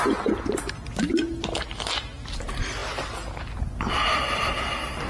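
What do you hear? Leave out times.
Scattered footsteps and a few sharp knocks.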